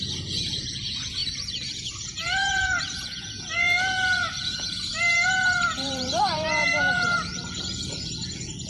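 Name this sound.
birds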